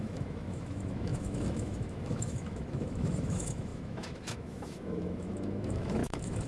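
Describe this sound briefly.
Mitsubishi Pajero Mini heard from inside the cabin, driving on a snow-covered dirt road.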